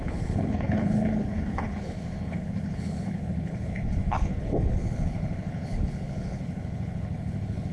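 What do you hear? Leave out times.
A motor vehicle engine running steadily as a low hum.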